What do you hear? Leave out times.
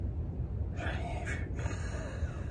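A person whispering and breathing, faint, in three short breathy spells over a low steady rumble.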